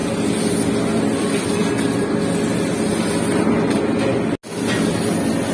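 Steady machine hum of kitchen ventilation, even throughout, cut by a sudden, very brief dropout about three-quarters of the way through.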